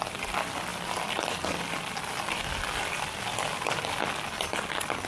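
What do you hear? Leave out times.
Rain falling on wet pavement and surfaces, a steady hiss.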